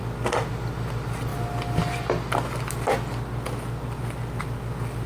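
Soft homemade slime being squeezed and pressed by hand, giving a few short sticky squelches and pops, the sharpest a little after two and a half seconds in.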